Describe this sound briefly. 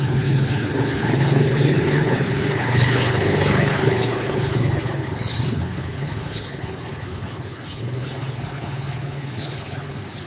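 Vehicle engine running nearby.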